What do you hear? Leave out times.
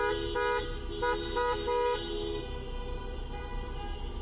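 Car horns honking in protest.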